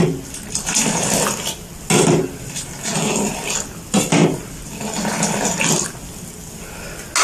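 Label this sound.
ladle and saucepan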